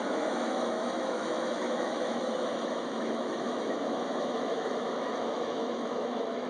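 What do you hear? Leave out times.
A pack of NASCAR Nationwide Series stock cars with V8 engines running at racing speed.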